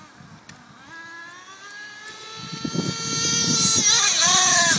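Nitro (glow-fuel) engine of an RC car running at high revs: its buzzing pitch climbs steadily and grows louder from about a second in, then wavers up and down with the throttle near the end.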